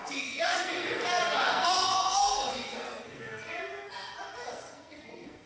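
Actors speaking on stage, heard from the audience through a large, echoing hall, so the words are indistinct.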